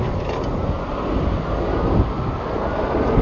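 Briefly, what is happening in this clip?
20-inch 48-volt fat-tire e-bike pulling away from a stop, with wind rushing over the microphone. A faint whine rises slowly in pitch as the bike picks up speed.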